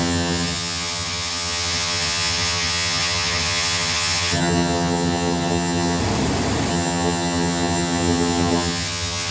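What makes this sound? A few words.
jet engine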